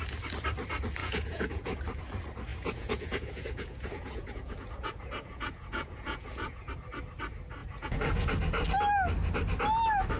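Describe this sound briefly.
Bernese mountain dog panting.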